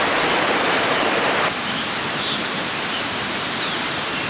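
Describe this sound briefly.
Mountain stream rushing over rocks, a loud, steady noise of water.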